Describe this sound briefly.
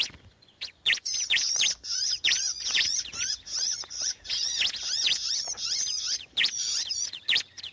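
Bar-winged prinia (ciblek) distress calls, the 'kejepit' or screaming call of a bird pinched in a trap.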